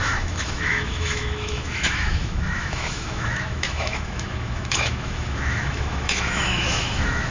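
Crows cawing repeatedly, with a few sharp clicks partway through, over a steady low hum.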